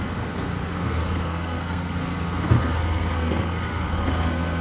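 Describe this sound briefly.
Komatsu PC200-3 excavator's diesel engine running steadily under working load while the boom and bucket dig, with a hydraulic whine that comes and goes. A few sharp knocks stand out.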